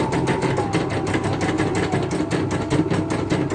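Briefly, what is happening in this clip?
CNY computerized embroidery machine stitching at speed.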